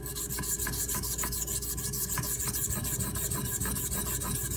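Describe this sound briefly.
Knife blade in CPM 3V steel stroked back and forth on a Shapton Pro sharpening stone: a steady run of scraping strokes.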